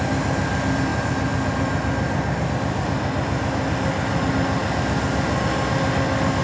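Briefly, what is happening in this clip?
Amtrak Southwest Chief train pulling away behind GE Genesis diesel locomotives: the engines run with a steady rumble and a high, steady whine over the constant noise of the moving train.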